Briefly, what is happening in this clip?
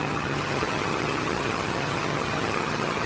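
Rows of water jet looms weaving at full speed: a loud, steady, dense mechanical noise from many machines at once, with a faint steady high tone above it.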